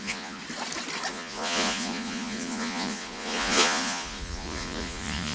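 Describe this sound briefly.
Small waves of a calm sea lapping and trickling among shoreline rocks, with many small irregular splashes and clicks.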